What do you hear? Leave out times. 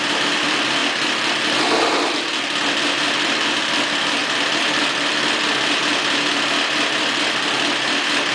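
1999 Kawasaki ZX-9R's inline-four engine idling steadily.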